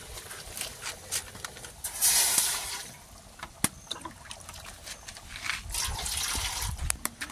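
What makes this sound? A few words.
water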